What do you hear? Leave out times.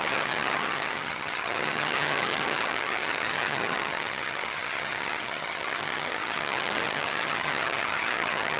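Small sea waves breaking and washing up onto a sandy shore: a steady rush of surf that swells and eases gently.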